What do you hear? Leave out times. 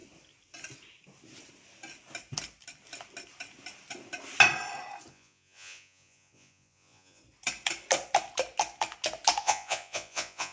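Wire whisk beating a runny egg, sugar and milk batter in a glass bowl, its wires clicking quickly against the bowl.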